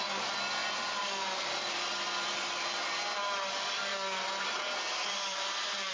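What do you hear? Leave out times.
Fein oscillating multi-tool buzzing as its blade trims hardwood dowel plugs flush with the wood, its pitch wavering as it cuts, over the steady running of a shop vacuum held at the blade to pick up the sawdust.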